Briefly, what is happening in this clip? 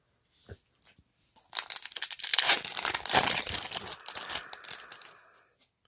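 A foil Magic.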